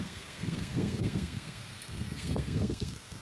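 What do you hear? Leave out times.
Mango tree leaves and branches rustling in four short bursts as someone climbs among them, over a steady outdoor hiss.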